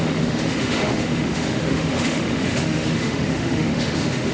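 Steady hum and rush of auditorium room noise, with a few faint clicks.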